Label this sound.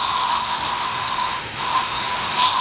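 machine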